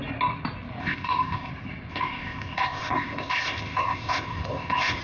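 Marching band metal percussion struck in a steady pulse of about two strikes a second, each with a short metallic ring; from about halfway in, brighter, sharper metal hits join.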